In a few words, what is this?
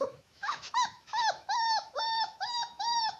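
puppy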